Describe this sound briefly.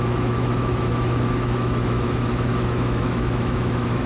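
Steady mechanical hum of a running shop machine.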